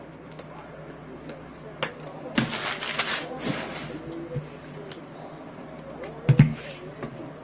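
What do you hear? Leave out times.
Foil card-pack wrappers and plastic card sleeves crinkling as trading cards are handled, in two stretches.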